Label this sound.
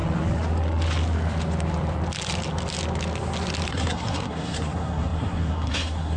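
engine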